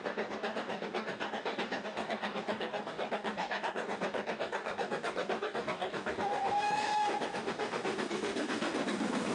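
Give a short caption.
BR Standard Class 4 2-6-4 tank engine No. 80002 working hard with a passenger train.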